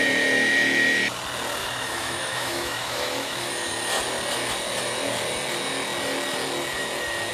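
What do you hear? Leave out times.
Angle grinder with a porous paint-stripping disc running against a steel car door, grinding the paint down to bare metal.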